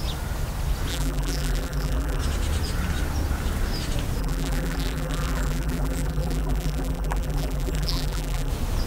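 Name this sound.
bird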